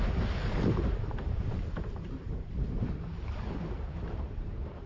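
A wooden diving boat's engine running, with wind buffeting the microphone in a steady low rumble.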